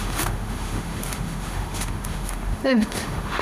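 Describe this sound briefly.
Handling noise from a crocheted cord handbag being turned and shifted by hand.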